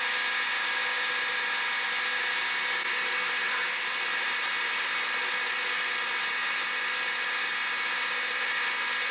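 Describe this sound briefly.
Metal lathe running with its spindle turning an aluminium block while a drill held in the tailstock chuck cuts into it: a steady whine made of several fixed tones.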